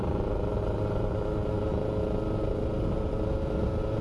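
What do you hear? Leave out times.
Yamaha F1ZR's single-cylinder two-stroke engine heard from the bike while riding.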